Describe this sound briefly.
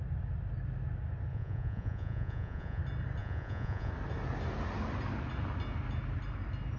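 Steady low diesel engine rumble.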